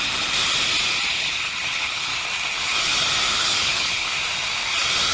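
Ryobi BRJ-120 14.4 V cordless reciprocating saw running steadily at full speed with no load, its motor and blade drive making a loud, high, even whir.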